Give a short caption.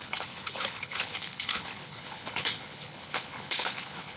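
Irregular sharp snaps and chops of a hooked knife cutting leafy branches and stems being snapped and stripped of leaves, with faint high chirps in the background.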